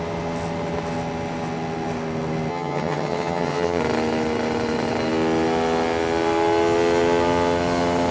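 Lambretta two-stroke engine, a TS1 230 kit, running through a SIP Nordspeed touring exhaust, heard from the saddle while cruising. The exhaust note is steady and rises a little in pitch and loudness about halfway through as the scooter picks up speed.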